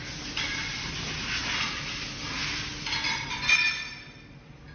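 Steady hiss of escaping air that lasts about four seconds, then dies away, with a short metallic ring just before it ends.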